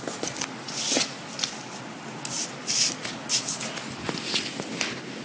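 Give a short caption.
A folded printed toy-airport play mat and its clear plastic sheet rustling and crinkling as they are handled and unfolded.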